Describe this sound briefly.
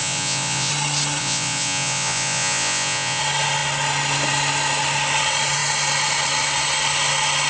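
Compressed air hissing steadily from a leaking air-brake line on a Volvo 780 heavy-duty truck, where a quick-connect fitting's seal has gone bad.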